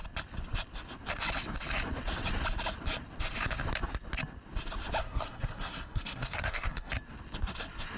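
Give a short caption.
Skis scraping and chattering over packed, choppy snow on a downhill run, an uneven, steady rush, with wind buffeting the microphone.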